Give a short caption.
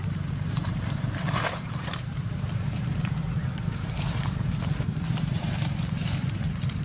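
Dry fallen leaves crackling and crunching under a long-tailed macaque's feet as it walks over leaf litter.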